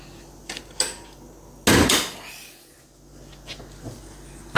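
Two short, loud thumps about three seconds apart, with a few faint clicks between them.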